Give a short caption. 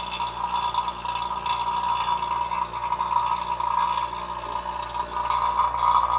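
Elitech SVP-7 two-stage, 7 CFM rotary vane vacuum pump running steadily as it pulls a vacuum on a small chamber.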